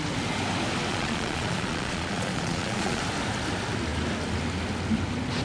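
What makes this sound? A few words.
ambient noise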